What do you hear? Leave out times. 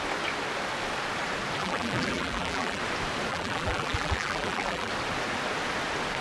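Steady rain falling: an even hiss.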